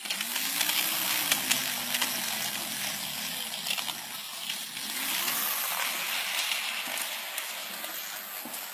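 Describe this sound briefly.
Model railway locomotive, a Class 33 diesel, running along the track.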